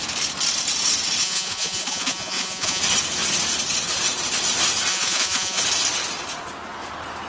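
Small wheels of a pushed carriage rolling over a concrete footbridge deck, a steady clattering rattle that eases off about six and a half seconds in.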